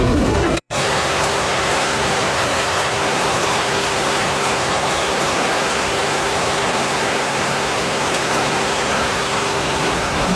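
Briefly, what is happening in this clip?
Steady rain falling on leaves and surfaces.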